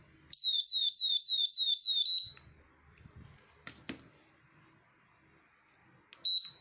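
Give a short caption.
HeyShow WSD007 watch security display stand beeping and alarming.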